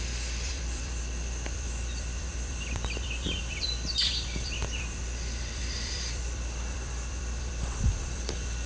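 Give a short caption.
Outdoor insect chorus: a steady high-pitched drone at several pitches.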